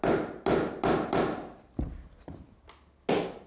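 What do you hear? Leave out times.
A hammer taps repeatedly on wood, driving a glued floor nosing board tight against the floorboards.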